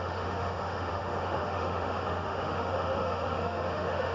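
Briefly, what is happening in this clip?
Diesel engine of a Massey Ferguson MF 9330 self-propelled crop sprayer running steadily under load as the machine drives over loose stones and uneven ground.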